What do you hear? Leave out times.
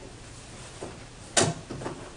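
A few scattered knocks and clicks over a quiet room.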